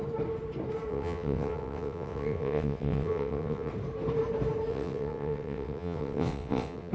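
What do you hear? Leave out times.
Electric passenger train running on the rails, heard from inside the carriage.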